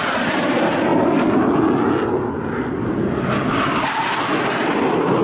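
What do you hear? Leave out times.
Jet noise from RAF Panavia Tornado jets and their twin RB199 turbofan engines, flying low past in turn. The loud sound swells and fades several times, sliding in pitch as each jet goes by.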